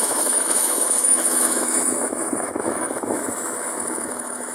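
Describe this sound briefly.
Light helicopter lifting off and flying away: rotor chop with a high steady turbine whine.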